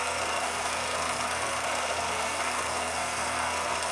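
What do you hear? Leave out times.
Steady mechanical hum and hiss with a few constant tones, unchanging throughout, like a machine running at an even speed. None of the potter's work is heard: the film itself has no sound.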